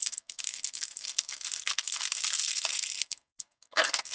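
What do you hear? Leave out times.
Packing tape being peeled and torn off a package of books: continuous crackling, tearing noise, played back sped up.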